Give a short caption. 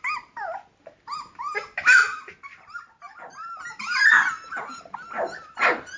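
Young puppies play-fighting. First come several short growls and small barks.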